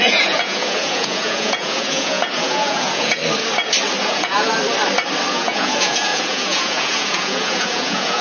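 Heavy butcher's knife chopping raw chicken on a wooden log chopping block: sharp, irregular knocks every second or so, over a steady hissing background.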